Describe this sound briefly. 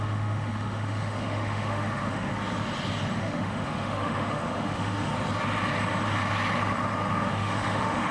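Aérospatiale AS332 Super Puma twin-turbine helicopter hovering low and settling onto its wheels, main rotor and turbines running steadily, with a strong low hum under the roar.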